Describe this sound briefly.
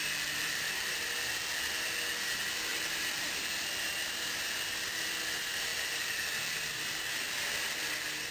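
Miniature indoor RC helicopter's small electric motors and rotors whirring steadily in flight: a high-pitched whine whose pitch shifts slightly now and then as the throttle changes.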